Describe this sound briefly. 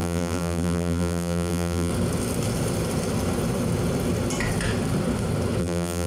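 Food sizzling as it fries in a metal pan, stirred with a plastic spatula, with a few short clicks of the spatula against the pan.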